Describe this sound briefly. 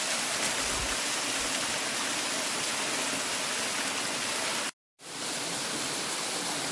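Waterfall: a steady rush of falling water, unchanging throughout.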